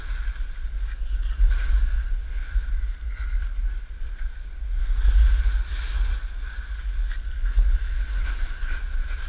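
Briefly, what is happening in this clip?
Wind buffeting the camera microphone and skis hissing over snow on a downhill run.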